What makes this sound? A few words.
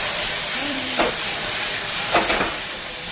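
frying pan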